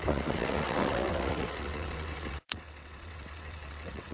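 Diesel truck engine idling, a steady low hum. About two and a half seconds in, the sound drops out for an instant with a sharp click.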